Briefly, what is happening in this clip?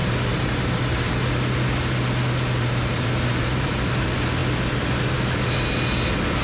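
Cessna T188C Ag Husky's turbocharged six-cylinder engine and propeller running steadily at working power, with a deep, even drone and air rush heard from inside the cockpit. The aircraft is flying a spray run with a heavy load of chemical.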